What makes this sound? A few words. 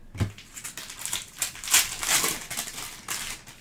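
card pack wrapper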